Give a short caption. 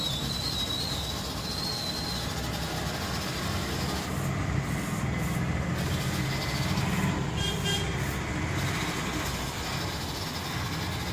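Small DC gear motors of a two-wheeled Arduino robot car whirring as it drives itself across a wooden floor.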